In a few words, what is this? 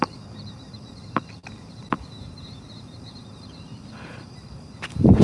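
tennis ball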